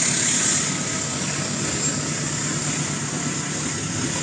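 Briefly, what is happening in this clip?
Freight train of KAI Logistik box wagons rolling past close by: steady wheel-and-rail rumble with a faint thin high whine.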